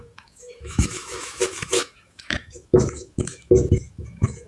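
Whiteboard marker scratching across a whiteboard as letters are written: a longer stroke about a second in, then a run of short strokes.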